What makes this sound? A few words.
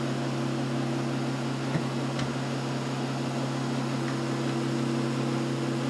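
machine hum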